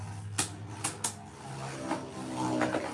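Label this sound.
spinning top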